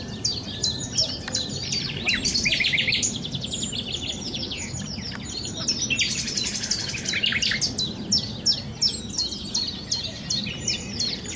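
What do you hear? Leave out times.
Songbirds singing, a continual run of rapid high chirps and trills.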